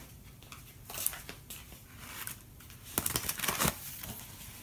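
Light handling clicks, then a short burst of crinkling and crackling about three seconds in.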